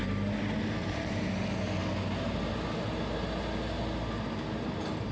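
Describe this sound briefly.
JCB backhoe loader's diesel engine running and revving up and down as the machine works its front loader bucket through dirt.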